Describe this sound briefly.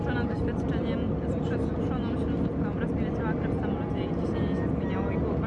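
Steady loud roar of a jet airliner's cabin in flight, engine and airflow noise.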